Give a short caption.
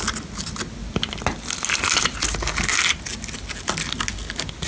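Small polystyrene foam beads crackling and rustling as they are scooped up by hand and pressed into slime.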